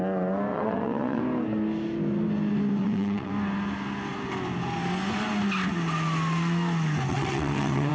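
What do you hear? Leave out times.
Opel Astra 2.0's four-cylinder engine driven hard, its revs climbing and falling again and again as the car accelerates, lifts and turns, with tyre squeal as it slides through the turns.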